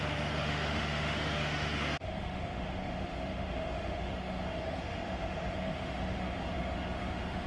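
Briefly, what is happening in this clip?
Heavy truck engine running steadily.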